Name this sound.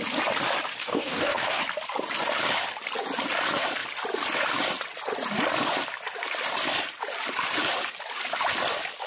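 water splashing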